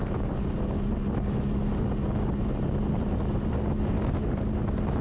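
Open-top Opel roadster driving at steady speed. Its engine holds an even note under loud wind rushing over the microphone in the open cockpit.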